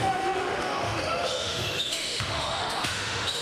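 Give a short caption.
Live gym sound of a basketball game: a ball bouncing, sneakers squeaking on the hardwood, and players' voices echoing in a large hall, broken by a few abrupt cuts.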